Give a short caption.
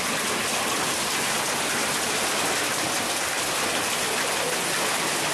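Heavy hail falling: a loud, steady hiss of countless hailstones hitting the ground.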